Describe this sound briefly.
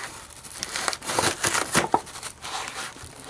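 A cardboard Priority Mail flat rate box being cut open with a folding knife and torn apart by hand: scraping, ripping cardboard and tape, and many sharp handling clicks.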